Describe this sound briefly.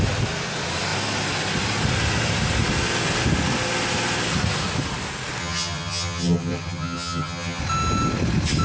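Truck diesel engine, a Cummins ISC 8.3-litre turbo six, running and revving up and down with a high turbo whistle that rises, holds and falls away.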